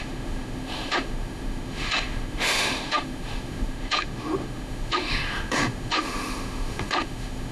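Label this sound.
clock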